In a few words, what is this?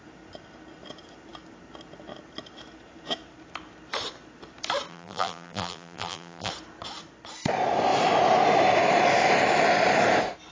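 gas torch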